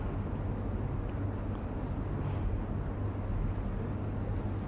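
Steady low rumble with a hiss above it, a constant loud background noise.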